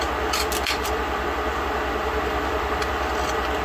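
Scissors snipping off the ends of thin glued-on strips of roofing material: a quick run of small snips, the sharpest about a second in, then a couple of faint snips near the end.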